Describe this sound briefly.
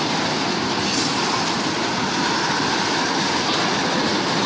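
Freight train of ethanol tank cars rolling past: a steady rumble and rattle of steel wheels on rail with a faint wheel squeal.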